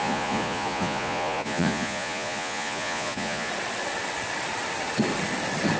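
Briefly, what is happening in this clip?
Large horizontal band sawmill running and sawing through a big hardwood log: a steady mechanical hiss with a constant whine.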